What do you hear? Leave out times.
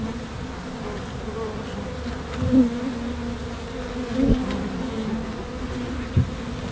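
African honey bees (Apis mellifera scutellata) buzzing in a steady hum around exposed brood comb, with a few light clicks along the way.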